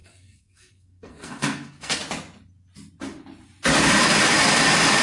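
A few light knocks and bumps, then a Philco countertop blender's motor starts about three and a half seconds in and runs loud and steady, blending a liquid mixture of canned corn, milk, margarine and egg, before stopping abruptly.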